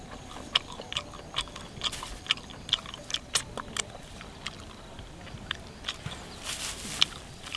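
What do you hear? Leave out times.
Close-up eating sounds from someone eating grilled chicken wings: wet chewing, lip smacks and finger-licking clicks.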